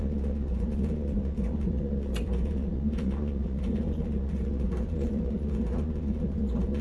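Air conditioner running with a steady hum, with faint scattered clicks from eating by hand over it.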